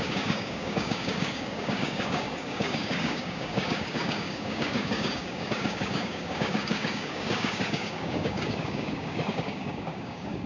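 Container freight train's flat wagons rolling past close by: a steady rumble of wheels on rail with repeated clickety-clack over the rail joints. It fades as the end of the train passes near the end.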